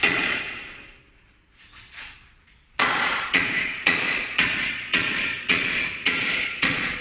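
Hand hammer striking the steel bodywork of a 4x4's inner wheel arch, each blow ringing. A blow or two at the start, a pause, then a steady run of about eight blows, roughly two a second.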